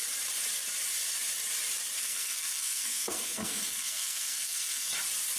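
Chopped celery, carrots, onions and parsley sizzling steadily in hot oil and rendered beef fat in a heavy-bottomed pot, just after going in. There are two brief sounds close together about halfway through.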